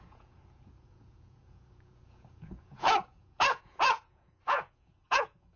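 A dog barking five times in quick succession, starting about two and a half seconds in, each bark short and loud, about half a second apart.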